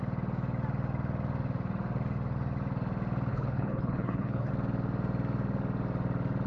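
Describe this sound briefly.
Motorized bangka (bamboo-outrigger boat) engine running steadily underway, a loud, even, low-pitched engine note.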